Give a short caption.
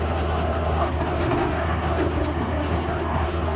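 Self-propelled grape harvester's engine running steadily under load as it shakes grapes from the vines, with a high hiss above the engine note.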